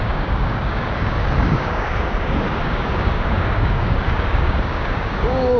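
Sea surf washing against a rocky shore, with wind buffeting the microphone. Near the end a person's voice calls out briefly.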